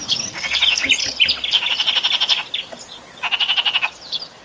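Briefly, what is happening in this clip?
Small birds chirping and singing in rapid trills of short high notes.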